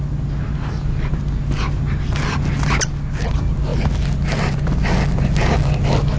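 Golden retriever panting and snuffling in quick irregular bursts as it paws and noses at a rubber chicken toy, with a single brief, sharp high squeak about two and a half seconds in.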